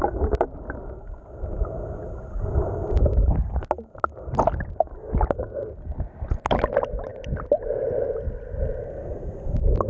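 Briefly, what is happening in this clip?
Muffled underwater gurgling and sloshing picked up by a camera held below the surface.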